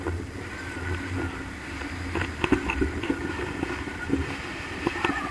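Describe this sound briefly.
Steady wind rushing over the action-camera microphone during a tandem paraglider launch and flight, a heavy low buffeting rumble with a faint wavering whistle above it.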